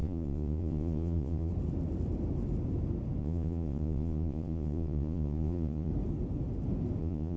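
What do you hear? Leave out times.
Steady low rumble of a Boeing 737-900ER in flight, its CFM56-7B engines and the airflow over the fuselage heard from inside the passenger cabin.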